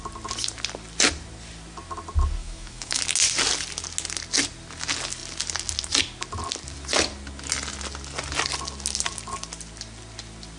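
Thick white slime studded with foam beads being stretched, folded and squeezed by hand, giving faint scattered crackles and pops. The loudest crackle comes about three and a half seconds in, another about seven seconds in.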